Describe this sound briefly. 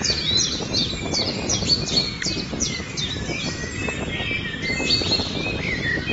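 Small birds chirping and whistling many quick calls, over a low rush of water stirred by people wading.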